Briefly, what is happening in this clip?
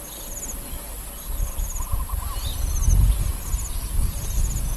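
Rice-field ambience: insects shrilling.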